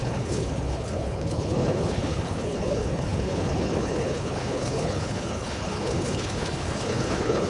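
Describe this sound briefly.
Indistinct murmuring voices of a group of people talking among themselves outdoors, over a steady low rumble.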